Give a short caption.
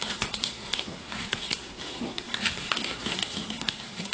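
Sheet of paper rustling and crinkling, with many small clicks and taps, as fingers roll up and crease its folded leading edge against a tabletop to weight the front of a paper flying wing.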